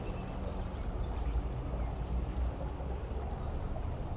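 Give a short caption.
Steady rush of a creek's fast, churning current where it pours out below a culvert.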